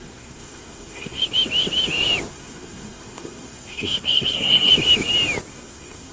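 Swan cygnets peeping: two runs of quick, high, repeated peeps, with a few single peeps before, between and after them.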